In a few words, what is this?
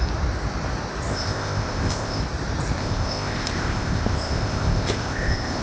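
outdoor ambience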